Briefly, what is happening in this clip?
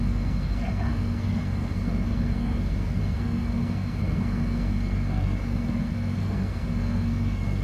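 Cabin noise inside the Soekarno-Hatta airport line's electric train running at speed: a steady low rumble of wheels on the track, with a constant hum and a faint steady high whine.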